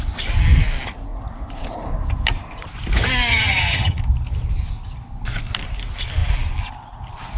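A cast with a baitcasting reel: about two and a half seconds in, the spool whirs for about a second, its pitch falling as the line pays out. Around it are sharp clicks and knocks from handling the rod and reel, and a low rumble.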